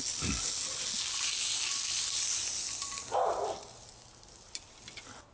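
Redfish fillet sizzling in butter in a hot cast-iron skillet, the frying hiss thinning out over the last two seconds as the fillet is lifted out of the pan. A short, louder sound breaks in about three and a half seconds in.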